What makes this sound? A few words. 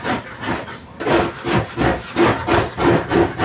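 hand scraping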